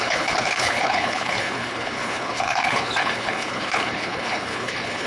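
Skateboard wheels rolling on a concrete sidewalk, with a single sharp clack about four seconds in.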